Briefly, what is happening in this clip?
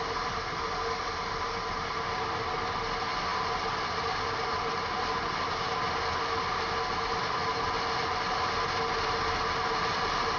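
Honda NC750S DCT motorcycle's parallel-twin engine running at a steady cruise, mixed with wind and road rush on the onboard camera.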